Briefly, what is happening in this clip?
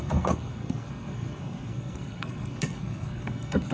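Truck windscreen wiper arm being worked on its pivot shaft.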